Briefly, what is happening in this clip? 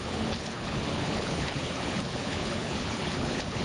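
Heavy rain pouring steadily onto paving and brick steps in a thunderstorm.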